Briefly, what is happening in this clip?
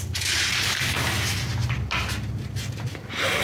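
A few soft rustles and breaths in a quiet small room.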